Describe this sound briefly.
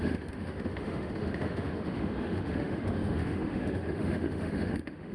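Mountain bike rolling on a gravel dirt road, heard from a handlebar-mounted camera: a steady low rumble of tyres on loose gravel mixed with wind buffeting the microphone.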